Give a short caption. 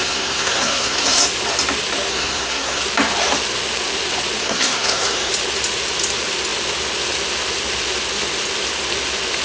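Ground beef, onion and bell pepper sizzling steadily in an Instant Pot on sauté.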